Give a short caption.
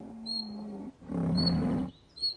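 A string of short animal calls spliced one after another, changing abruptly from clip to clip.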